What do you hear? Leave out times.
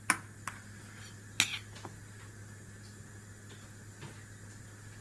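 Clear plastic bowls clacking as a toddler handles and knocks them: scattered sharp clicks.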